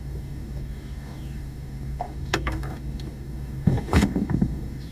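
A few knocks and thumps about four seconds in as a blue catfish is lifted and handled with fish grips in an aluminum boat. Under them runs a steady low hum, with a few short falling chirps.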